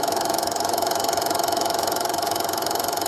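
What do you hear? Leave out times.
Eumig 8 mm film projector running: a steady mechanical whirr of its motor, cooling fan and film drive.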